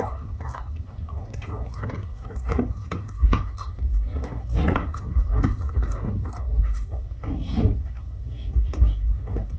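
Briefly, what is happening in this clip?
A dog crunching and chewing on a rawhide bone, with irregular sharp cracks and crunches throughout.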